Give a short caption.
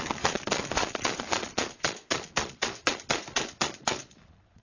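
Rifle gunfire: a few separate shots.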